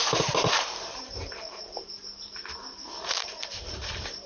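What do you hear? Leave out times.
Guinea pigs faintly rustling and nibbling green grass in a wire cage, under a steady high-pitched insect-like trill.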